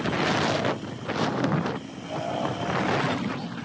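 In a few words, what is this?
motorcycle wind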